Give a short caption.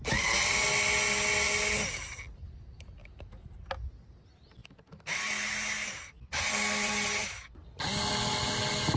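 Electric screwdriver backing rusted screws out of a metal amplifier case.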